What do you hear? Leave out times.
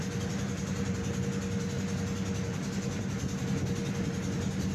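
Boat engine running steadily, a constant drone with a steady hum.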